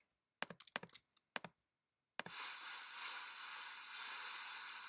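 A few keyboard and mouse clicks. Then, about two and a half seconds in, white noise from a Max/MSP noise~ generator comes in sharply and begins a slow fade, shaped by a 5000 ms envelope from a function object driving line~.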